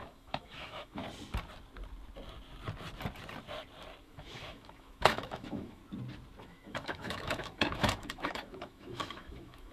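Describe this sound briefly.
Knife cutting partly frozen salmon into bait chunks on a plastic cutting board: scattered clicks and knocks.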